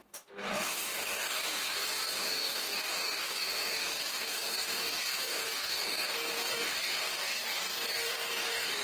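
Angle-grinder motor driving a blade in the bottom of a stainless steel pot, grinding dried corn kernels into meal. After a click it starts about half a second in and runs steadily at full speed with a high whine, then cuts off sharply just before the end.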